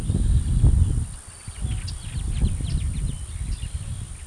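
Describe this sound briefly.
Outdoor ambience.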